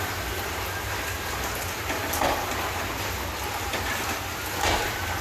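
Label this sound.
hand tools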